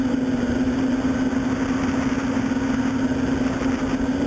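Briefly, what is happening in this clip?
NL-650 quadcopter's motors and propellers heard up close from a camera on its own frame: a steady, loud buzzing hum with a strong low tone over airy hiss, its pitch shifting slightly as the throttle changes.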